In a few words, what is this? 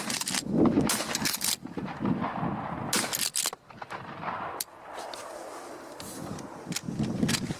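shotgun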